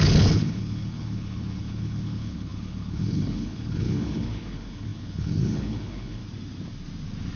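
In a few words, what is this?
car engine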